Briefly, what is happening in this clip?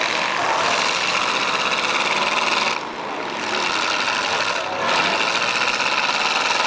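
Several demolition derby car engines revving hard at once, a loud, dense noise.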